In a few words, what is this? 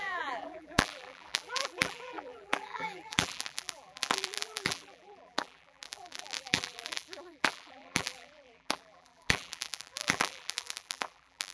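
fireworks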